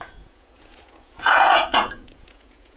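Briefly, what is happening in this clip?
Hands mixing raw chicken pieces into a yogurt-and-spice marinade in a plastic bowl, with faint wet squishing and light knocks against the bowl.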